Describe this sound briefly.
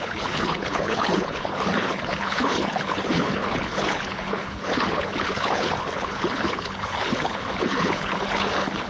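Small sea waves splashing and washing close by.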